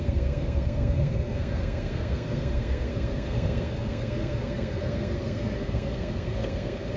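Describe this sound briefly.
Dodge Ram 2500 pickup's engine idling steadily. It is first heard close up under the open hood, with a steady whine over the running.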